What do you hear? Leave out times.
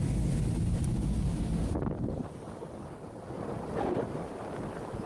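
Car engine and road rumble heard from inside a moving car, with indistinct voices.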